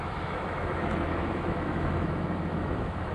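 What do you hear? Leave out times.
John Deere 710D backhoe's diesel engine running steadily.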